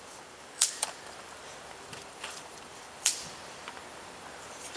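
Dry dead sticks snapped by hand: two sharp cracks about two and a half seconds apart, the first followed quickly by a smaller crack.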